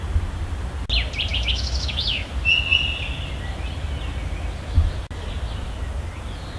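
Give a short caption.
Small songbirds chirping and trilling in short phrases, over a low steady background rumble.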